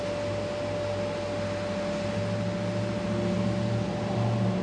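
A steady machine hum with a constant high whine over it. The low hum grows louder about two seconds in.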